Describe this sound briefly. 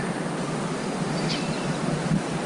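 Birds chirping in short calls from the reeds over a faint steady hiss of outdoor air.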